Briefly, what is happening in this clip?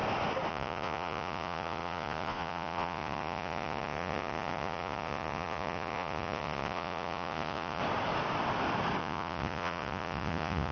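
Muddy floodwater rushing over a concrete dam face, a loud, steady rush of water that does not let up.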